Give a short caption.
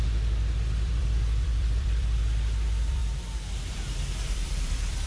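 Low, steady rumble of a train locomotive working uphill and approaching from a distance.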